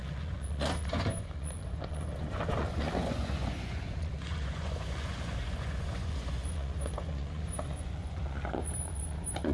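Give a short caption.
Jeep Wranglers driving slowly past on a dirt road: a steady low engine rumble.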